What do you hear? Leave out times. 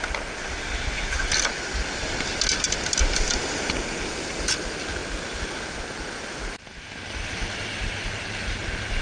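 Wind buffeting the microphone.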